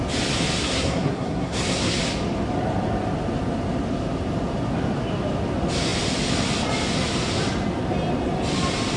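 R32 subway train standing at the platform with a steady low rumble, broken by repeated bursts of hissing air from its pneumatic system, about a second or two each, two short ones early and two longer ones in the second half.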